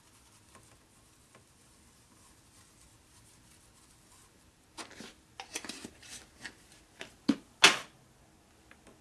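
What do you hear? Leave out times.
Hands handling a freshly sealed gasket on a workbench.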